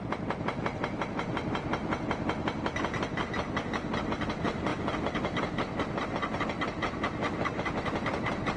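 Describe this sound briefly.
Heavy diesel machinery running steadily nearby, with a fast, even clatter.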